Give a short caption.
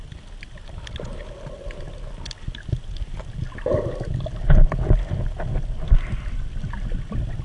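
Water sloshing and gurgling around an underwater camera held just below the surface, over a low muffled rumble.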